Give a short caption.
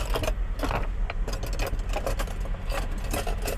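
Kitchen items clinking and clattering as they are rummaged in a drawer and set down on a counter: scattered clicks, knocks and rustles, over a steady low hum.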